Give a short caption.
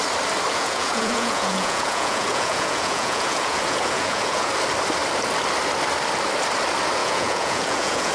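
Wild river flowing: a steady, even rush of water.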